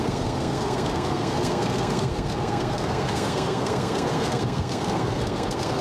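Cabin noise inside an uninsulated electric Tesla Model Y at about 80 km/h: a steady hiss of tyres on a wet road mixed with wind noise, with no engine sound. It reads about 70 decibels on the sound meter.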